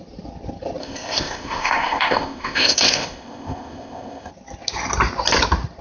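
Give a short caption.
Pages of a thick paper book being flipped by hand, rustling and flapping with sharp snaps.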